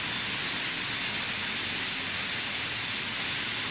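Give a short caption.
Dried-shrimp optical sorting line running: a steady hiss of conveyor belts, blower fans and dried shrimp pouring from belt to belt, with a faint, steady high-pitched whine.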